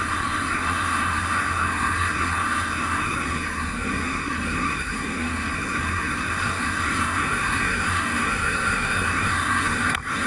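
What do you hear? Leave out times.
ATV engine running at trail-riding speed, its pitch easing up and down a little with the throttle.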